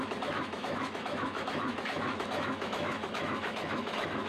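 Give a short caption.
Old Pakistani-made Ruston Hornsby-type single-cylinder horizontal diesel engine running, a steady, rapid mechanical clatter of knocks from its valve gear and side shaft.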